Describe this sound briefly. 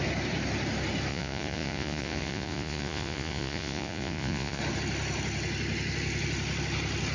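Tractor engine running steadily, with surf breaking on the beach.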